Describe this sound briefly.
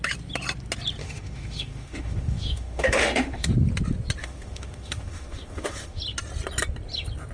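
Cutlery and dishes clinking: irregular sharp clinks of spoons knocking against bowls and plates, a few of them louder, with birds chirping in the background.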